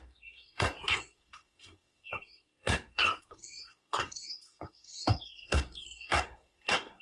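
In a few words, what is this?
knocks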